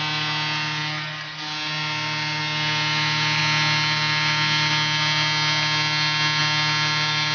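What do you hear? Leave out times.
Arena goal horn sounding one long, steady blast for a home-team goal.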